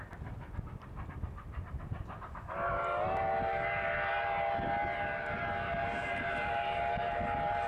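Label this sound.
steam whistle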